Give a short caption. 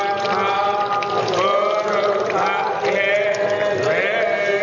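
Devotional chanting sung in long, wavering held notes, each sliding up into its pitch, phrase after phrase with short breaks, accompanying the ritual bathing of the guru's padukas.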